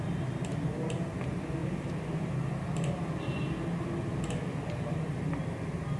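Computer mouse clicking a few times, about four sharp clicks, over a steady low hum of background noise.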